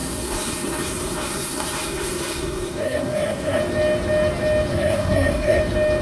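Ship's main engine being started from the engine-side control stand: a loud hiss of starting air for about three seconds, then an alarm beeping about three times a second for several seconds, over steady engine-room machinery noise. The hiss returns briefly near the end.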